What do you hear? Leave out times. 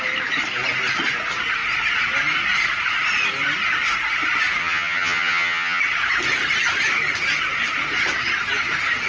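A large flock of Cobb 500 broiler chickens in a shed peeping and chirping, many birds at once in a dense, unbroken chorus.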